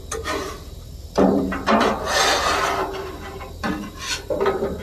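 A scraper pushed across a Blackstone steel griddle top in several uneven strokes, rasping through sticky, gooey cooked-on residue as the griddle is cleaned.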